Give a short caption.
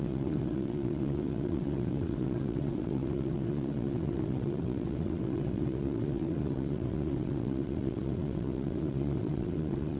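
Steady rumble and rush of a Boeing 737-700's CFM56-7B engines and airflow, heard inside the passenger cabin in flight.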